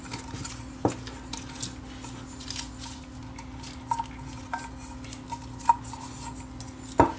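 Light clicks and taps of small parts being handled: wires, a plastic ceiling-fan speed switch and the fan's metal switch housing. Two sharper knocks stand out, about a second in and near the end.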